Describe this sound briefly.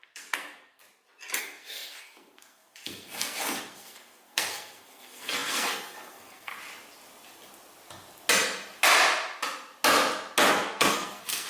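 Knife cutting coot carcasses in half through the bone on a wooden cutting board: a long run of irregular chopping and cracking strokes with short pauses, the blade knocking on the wood.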